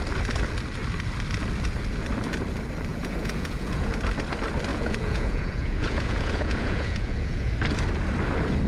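2021 Giant Trance X 29 mountain bike descending a dirt trail: tyres rolling over rough ground with constant rattling and clicking from the bike, over a heavy low rumble.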